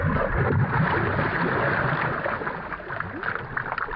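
Water splashing and churning beside a boat as a big bass is released by hand and kicks away, strongest in the first couple of seconds and easing off toward the end.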